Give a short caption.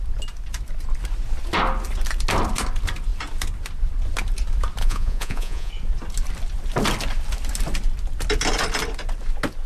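Steady low rumble on a cod fishing boat at sea.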